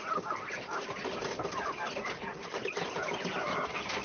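Flock of caged Texas quail, a white meat breed of Japanese quail, calling, with many short chirps overlapping.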